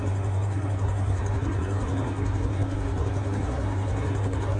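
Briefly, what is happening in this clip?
Single-seat amphibious gyroplane's Yamaha RX1 four-cylinder four-stroke engine and pusher propeller running under power with a loud, steady drone.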